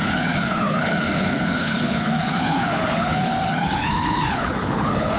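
FPV quadcopter's motors and propellers whining, the pitch rising and falling as the throttle changes, with a sharp dip and climb about five seconds in.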